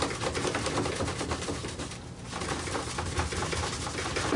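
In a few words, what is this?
paintbrush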